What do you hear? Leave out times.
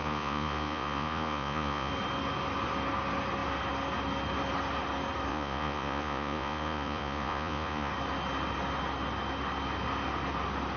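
E531 series electric train running at a steady speed, heard from inside a motor car: traction motor hum with several steady tones over wheel-on-rail rumble.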